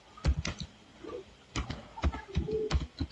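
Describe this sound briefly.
Typing on a computer keyboard.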